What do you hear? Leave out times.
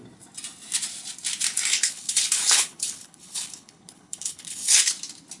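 An onion being peeled over a kitchen sink: its dry papery skin crackles and tears in irregular rustling bursts.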